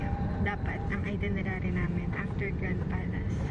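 Steady low rumble inside a car's cabin, with people talking over it.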